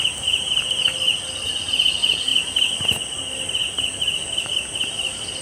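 Insects chirping steadily: a continuous high, finely pulsing trill, with a fainter, higher steady hiss above it.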